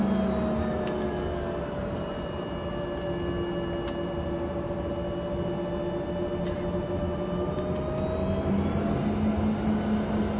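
Rolls-Royce AE 3007 turbofans of an Embraer ERJ-145 heard from inside the cabin, a steady whine over a rumble. The whine sags a little in pitch, holds, then climbs and grows louder from about two-thirds of the way in as thrust comes up for the takeoff roll.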